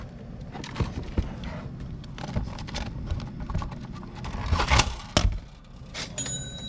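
Handling a vending machine's bill validator cash box: irregular plastic clicks and knocks as the cassette is worked, and the rustle of a thick stack of paper bills being pulled out, loudest about four and a half seconds in.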